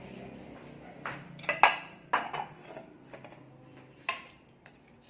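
Cookware and kitchen utensils clinking and clattering: a cluster of sharp knocks about one and a half seconds in, and one more a little past the halfway point.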